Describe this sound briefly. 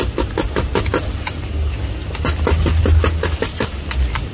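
Kitchen scraps being handled and dropped onto a compost heap.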